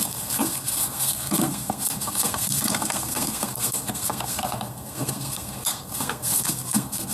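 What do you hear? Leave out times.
Gloved hands working rubber hoses and plastic clips in a car's engine bay: irregular clicks, taps and rustles.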